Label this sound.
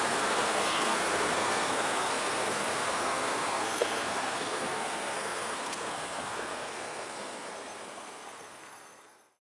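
stream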